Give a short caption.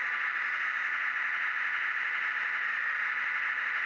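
Steady high whirring of the RC truck's small electric drive motor and gearbox, heard close up from on board the moving model.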